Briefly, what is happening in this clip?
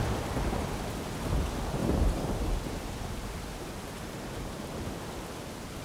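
Thunderstorm: thunder rumbling over steady rain.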